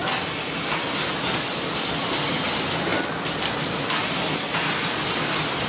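Steady clatter and hum of automated lighter-assembly machinery, with frequent faint clicks.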